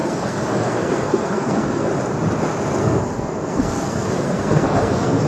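Small Lake Michigan waves washing onto a sand beach and splashing against rusted steel pilings, a steady surf that swells a little about four and a half seconds in, with wind buffeting the microphone.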